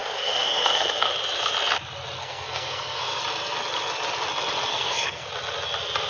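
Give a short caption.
Plastic toy bus pushed by hand along a concrete ledge, its plastic wheels rolling with a continuous scraping rattle that swells and drops several times.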